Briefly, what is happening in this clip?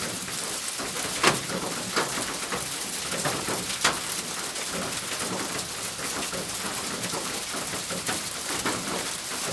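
Rain pattering on a roof: a faint, even hiss of rainfall with scattered drops ticking.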